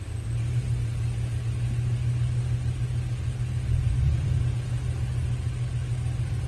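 Off-road 4x4's engine running at low revs with a steady rumble as it crawls slowly up a muddy track, swelling slightly about four seconds in.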